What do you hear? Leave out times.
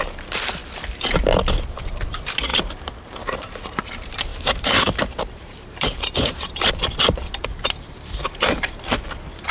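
Metal hand trowel digging a planting hole in stony soil: repeated irregular scrapes and gritty crunches, with clinks as the blade strikes small stones.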